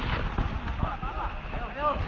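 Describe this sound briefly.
Mountain bike rolling down a dirt forest singletrack: a steady low rumble of tyres on the trail with frequent sharp knocks and rattles from the bike over bumps, and wind buffeting the microphone.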